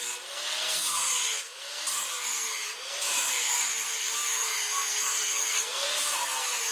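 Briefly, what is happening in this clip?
Metabo 1700-watt angle grinder switched on and grinding a weld seam flat on steel plate with a Klingspor SMT 324 domed grit-40 flap disc.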